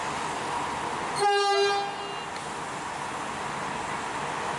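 A single short horn toot from a Siemens electric suburban train, about one and a half seconds in, over a steady background hum.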